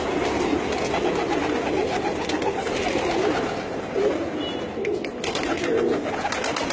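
A flock of domestic pigeons cooing together in a steady murmur, with wings flapping as some birds fly up, the flapping heard mostly in the second half.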